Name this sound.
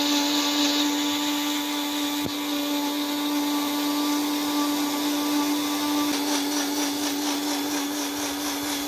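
blender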